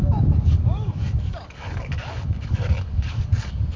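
Short shouted calls from voices around a football pitch, heard at a distance over a low rumble.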